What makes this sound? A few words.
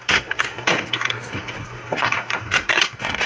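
coins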